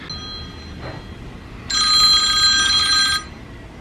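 Mobile phone ringtone signalling an incoming call: a faint chime just after the start, then a louder ring of about a second and a half near the middle.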